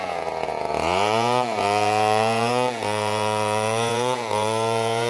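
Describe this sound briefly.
Stihl chainsaw ripping lengthwise through a coconut palm trunk.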